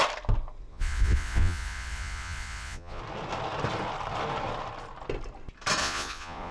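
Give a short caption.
Cockle shells clattering and clinking against each other, the plastic basin and a stainless-steel colander as they are stirred and tipped, in bursts of sharp clicks and rattles.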